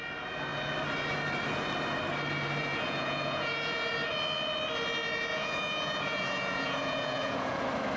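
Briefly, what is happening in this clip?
German two-tone Martinshorn siren on approaching fire engines, steadily alternating between a high and a low tone.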